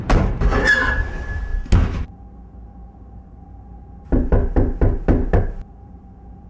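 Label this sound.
door knock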